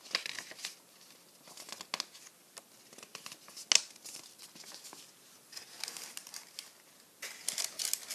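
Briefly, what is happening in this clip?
Tissue paper and a cardboard gift box being handled and opened, the paper rustling and crinkling.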